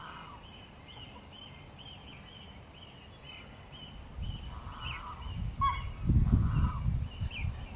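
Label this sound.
chicken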